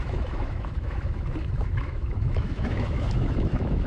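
Wind noise on the microphone, with choppy sea waves slapping and splashing against the side of a stand-up paddleboard.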